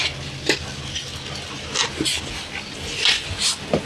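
Scattered soft knocks, taps and rustles of a large framed painting being handled and lowered by hand, the sharpest knock a little past three seconds in.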